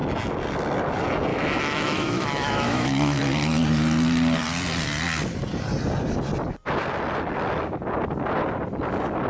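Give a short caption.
Motocross dirt bike engines revving up and falling off as the bikes ride the track, over heavy wind noise on the microphone.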